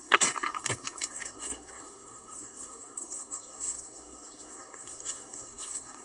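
Quick run of crunching and clicking footsteps, from a person and small dogs on leashes crossing gravel and wooden planks, about half a second in, then a few lighter steps on grass over a faint steady insect drone.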